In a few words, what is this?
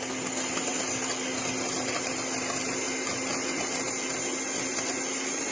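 electric mixer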